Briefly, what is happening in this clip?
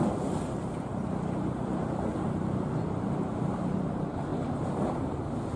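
Wind buffeting the microphone over the wash of open water, with a faint steady low hum underneath.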